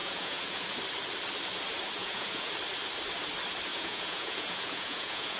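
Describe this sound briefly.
Small waterfall, thin streams of water pouring over a rock ledge and splashing below: a steady, even rush of falling water.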